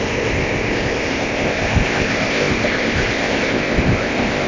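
A steady rushing hiss that holds level throughout, with no distinct strikes or tones.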